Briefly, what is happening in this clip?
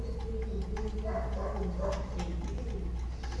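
A bird cooing in short, repeated low phrases, over a steady low hum and scattered light clicks of hand work on the hybrid inverter's cover bolts.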